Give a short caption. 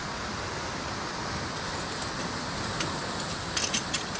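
Steady rushing noise of surf and wind at the shoreline.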